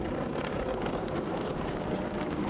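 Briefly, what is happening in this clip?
Automatic car wash heard from inside the car: water jets and spray rushing over the windscreen in a loud, steady wash of noise.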